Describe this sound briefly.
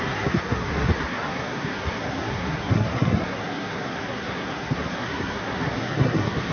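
Sea surf breaking and washing up a sandy beach, a steady wash of water. Wind buffets the microphone in low gusts, heaviest in the later part.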